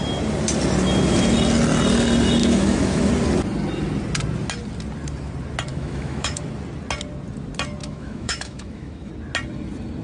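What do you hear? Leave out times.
Hand-hammer blows on red-hot leaf-spring steel against an anvil.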